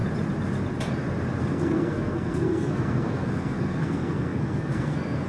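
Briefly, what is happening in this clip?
Steady rumble of a tower elevator car running down its shaft, heard from inside the car, with a faint murmur of passengers' voices under it.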